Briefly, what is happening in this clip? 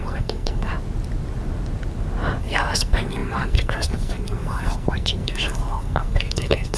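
A woman whispering close to the microphone, a soft breathy whisper broken by many small clicks.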